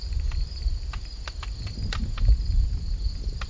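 Steady chorus of crickets chirping, with a scatter of small clicks and a low rumble on the microphone that swells around the middle.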